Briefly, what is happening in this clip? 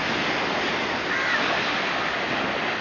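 Sea waves washing steadily on the shore, with wind rushing over the microphone.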